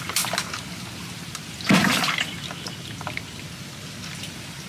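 Water splashing and dripping as a fish trap is worked by hand in shallow flood water beside a small boat: a few small knocks early on, then one loud splash about two seconds in that trails off into drips.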